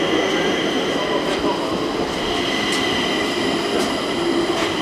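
Stockholm metro train pulling in along the platform. It gives a steady rumble with a high, even whine and a few sharp clicks as the wheels pass over the rails.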